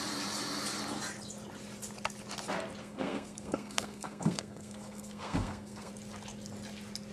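Wet licking and slurping from a Bichon Frise mother licking her newborn puppy clean, with scattered small clicks and ticks and a steady low hum underneath.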